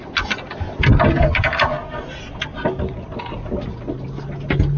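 Clicks, rattles and knocks of hands handling gear and the latch of a plastic ice-box cooler lid, with one sharp knock near the end as the lid is worked open.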